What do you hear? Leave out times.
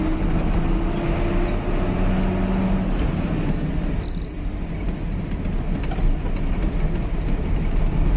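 Truck engine and road noise heard from inside the cab while driving, the engine note rising and falling in slow glides as the speed changes.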